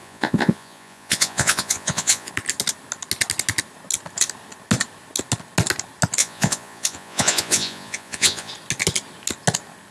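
Typing on a computer keyboard: irregular runs of key clicks with short pauses between them.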